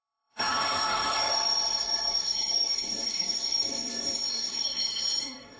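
Diesel locomotive's air horn sounding one long blast of about five seconds, a loud multi-note chord that starts abruptly and cuts off near the end, leaving a faint steady rumble.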